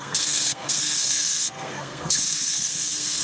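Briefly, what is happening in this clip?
TIG welding arc on thin aluminum sheet.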